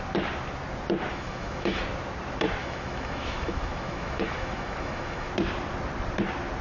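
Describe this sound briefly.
Chopping wood with a blade.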